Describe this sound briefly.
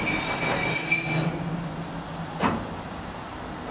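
Freight train of tank and container wagons rolling past with a loud, steady rumble of wheels on rail.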